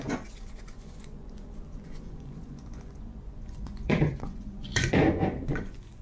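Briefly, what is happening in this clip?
Handling noise of an EcoFlow PowerStream microinverter and its cables: scattered plastic clicks and knocks as socket covers are worked and the stiff connectors are pushed into the unit's sockets.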